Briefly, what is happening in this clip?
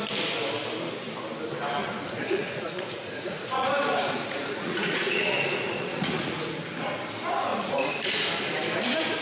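Chestnut fighting canes of a canne de combat bout swishing and clacking in a few sharp cracks.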